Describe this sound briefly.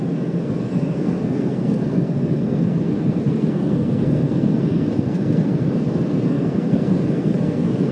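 Steady cabin noise inside an Embraer ERJ-135 regional jet on approach: the rush of airflow and the hum of its two rear-mounted Rolls-Royce AE 3007 turbofan engines.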